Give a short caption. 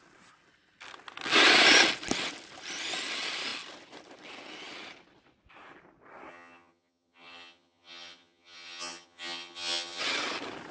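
Tyres of a radio-controlled monster truck scraping and crunching through snow and loose gravel in uneven bursts as it accelerates and slides.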